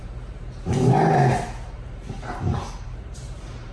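Dogo Argentino giving short vocal sounds while playing tug of war with a rope toy: one loud call lasting under a second about a second in, and a shorter, quieter one a little later.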